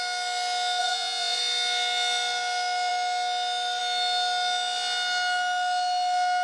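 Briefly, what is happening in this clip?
Federal Signal 2001-SRN rotating siren sounding a steady alert tone, two notes held together at a constant pitch. It swells and fades gently as the horn turns.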